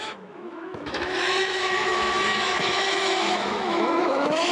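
Two drift cars, a Nissan Silvia and a BMW M3, drifting in tandem. Their engines rev hard, the pitch wavering up and down, over the hiss of tyres sliding and smoking. The sound swells to full loudness about a second in.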